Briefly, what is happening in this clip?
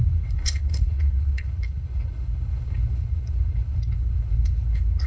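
Small, irregular metallic clicks and light scraping of steel parts: the locking wedge being worked between the locking flaps of a Walther K43 bolt by hand.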